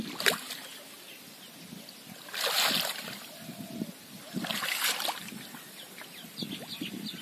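Pond water sloshing and splashing as a person wades through knee-to-thigh-deep water, legs pushing through the water and water-lily pads. Three louder splashes come roughly two seconds apart.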